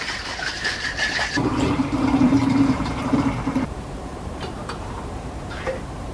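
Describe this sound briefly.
Cleaning solution sloshing in a glass bottle as it is shaken.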